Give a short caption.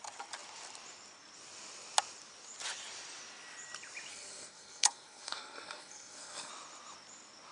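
Steady high insect chirring in the background, with rustling and shuffling of someone moving along the bank and handling gear.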